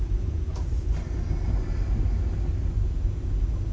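A plastic liquid-glue bottle set down on a craft table with a single light knock, followed by two faint handling clicks about a second later, over a steady low background hum.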